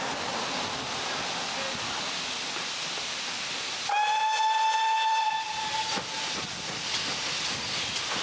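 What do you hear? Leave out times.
Steam locomotive hauling a train of coaches approaching, under a steady rushing noise with wind on the microphone.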